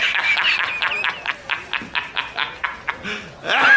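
A man laughing hard: a high, drawn-out shriek of laughter that breaks into rapid ha-ha pulses, about five a second, which fade. A fresh loud burst of laughter comes near the end.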